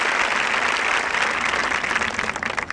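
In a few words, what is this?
crowd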